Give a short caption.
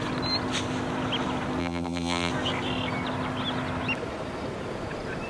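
Open wetland ambience.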